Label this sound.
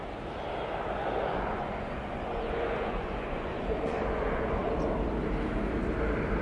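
jet engine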